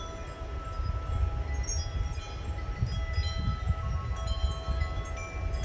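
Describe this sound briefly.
Wind chimes ringing, several notes struck at irregular moments and ringing on over one another, above a low rumble that swells and eases.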